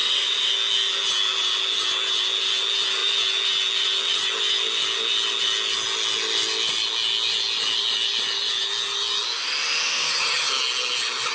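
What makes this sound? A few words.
angle grinder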